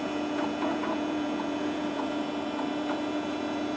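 Steady hum from a running desktop PC, with one steady low tone held throughout.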